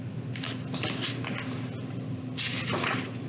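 A hardcover book being handled: a few light knocks and clicks about half a second in, then a short papery rustle near the end as it is shifted and lowered, over a faint steady hum.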